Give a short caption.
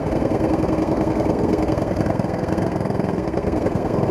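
Racing kart engine idling steadily at a constant speed, with no revving.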